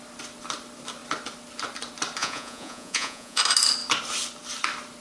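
Light clicks and knocks from small objects handled on a tabletop, building to a louder clatter with a brief ringing clink about three seconds in, over a steady low hum.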